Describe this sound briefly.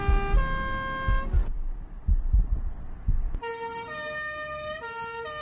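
Fire engines' sirens sounding as they pull out of the station, their tone alternating back and forth in pitch, over the rumble of the engines; there are two runs with a short break between them, one vehicle after the other.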